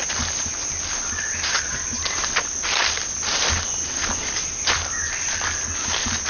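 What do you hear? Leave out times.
Footsteps crunching and crackling through dry fallen leaves on a forest trail, in an uneven walking rhythm, over a steady high-pitched insect drone.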